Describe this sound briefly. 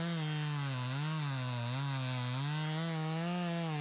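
Two-stroke chainsaw running at high revs and cutting wood, its pitch wavering as the chain loads and frees.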